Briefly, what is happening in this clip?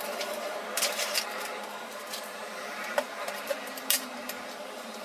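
Hands working on a laptop lid and LCD panel.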